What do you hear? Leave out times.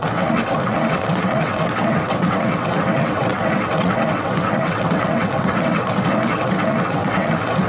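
Myford lathe running slowly, a turning tool taking a light facing cut on a 5-inch gauge locomotive cylinder block spun on an expanding mandrel.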